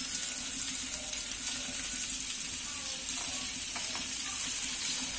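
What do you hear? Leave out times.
Masala-coated Indian mackerel (ayala) pieces sizzling in shallow oil in a nonstick pan, a steady hiss with fine crackling, as more pieces are laid into the oil.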